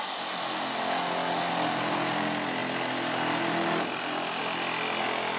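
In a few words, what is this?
power tool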